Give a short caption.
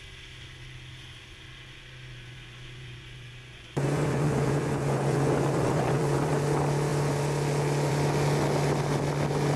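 Small boat's engine running steadily under way, with water and wind noise.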